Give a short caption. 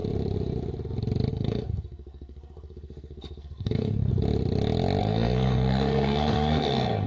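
Trail motorcycle engines revving up and down again and again as the bikes fight for grip in deep mud ruts.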